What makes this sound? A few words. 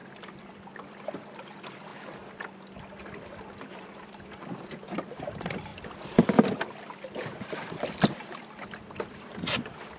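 water lapping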